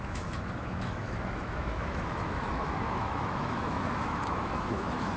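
Road traffic noise: a vehicle passing, its sound swelling in the middle and easing off near the end over a steady background rumble.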